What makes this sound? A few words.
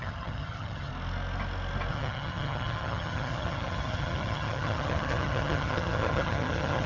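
tractor engine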